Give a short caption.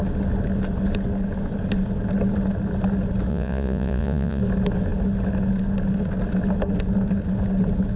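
Bicycle riding over rough ground, probably gravel: a steady loud rolling and wind noise with a constant low drone and many small clicks and rattles.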